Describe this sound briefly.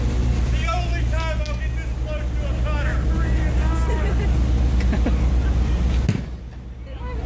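A boat's engine running steadily under distant shouting and voices from people on the water.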